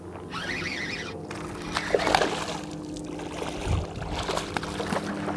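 Hooked bass splashing and thrashing at the water's surface while being reeled in, with the loudest splash about two seconds in; a steady low hum underneath.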